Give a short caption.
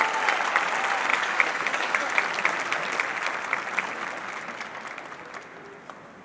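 Crowd applauding and cheering.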